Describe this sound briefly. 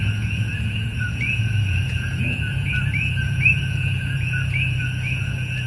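Chorus of coqui frogs: many overlapping two-note chirps.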